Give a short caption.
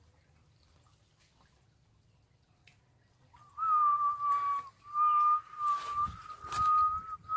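A person whistling close by.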